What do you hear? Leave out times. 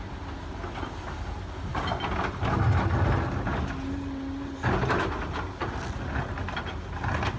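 Hitachi hydraulic excavator's diesel engine running and working up under load as it digs rocky soil.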